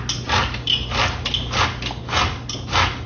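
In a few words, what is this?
can opener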